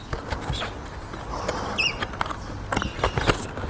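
A small folded paper booklet being handled and opened by hand: a run of light crinkles and ticks.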